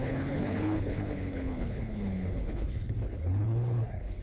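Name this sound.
car engine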